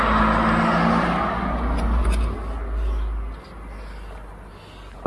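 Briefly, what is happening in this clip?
A passing vehicle.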